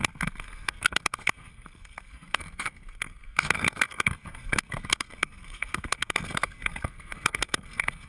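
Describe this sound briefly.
Mountain bike running fast down a rough dirt trail: tyres on dirt and rocks, with frame and chain rattling and dense irregular knocks from the bumps, louder over the rougher stretches.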